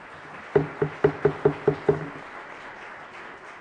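A man laughing in a quick run of short 'ha' pulses for about a second and a half, over a steady hiss of crowd noise like applause filling a large hall.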